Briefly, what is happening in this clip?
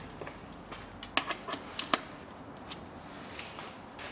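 A 6 mm hex key working the drain plug of a Toyota Camry XV50's automatic transmission pan as the plug is unscrewed.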